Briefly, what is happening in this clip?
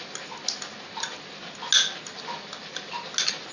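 Metal spoon clinking and scraping against glass bowls as thick greens paste is spooned into a bowl of curd.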